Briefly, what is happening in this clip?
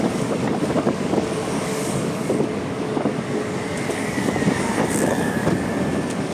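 Auto-rickshaw engine running steadily on the move, heard from inside the open cab, with road and passing-traffic noise.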